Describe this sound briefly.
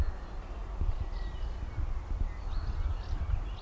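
Outdoor ambience.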